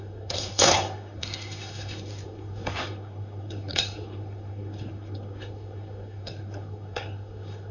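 Scissors snipping ribbon about half a second in, followed by light rustling and a few small clicks as the ribbon is handled, over a low steady hum.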